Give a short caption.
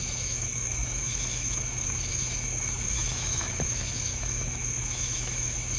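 Crickets chirping.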